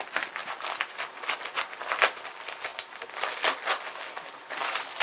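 Wrapping paper crinkling and tearing in quick, irregular rustles as a Jack Russell terrier rips open a wrapped present.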